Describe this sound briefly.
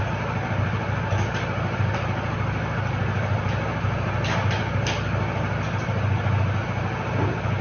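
A Honda CBR150R's single-cylinder engine running.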